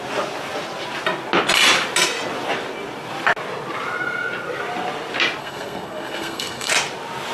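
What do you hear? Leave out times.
A ceramic dinner plate clinking and knocking as it is handled while pieces of food are arranged on it by hand. There are a few scattered sharp clicks.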